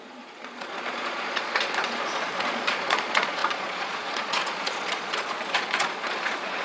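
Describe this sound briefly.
HO scale model freight train rolling past on its track: a steady rushing clatter of small wheels on the rails with a dense patter of little clicks.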